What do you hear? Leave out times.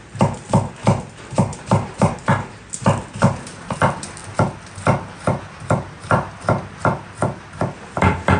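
Knife chopping carrots on a wooden cutting board.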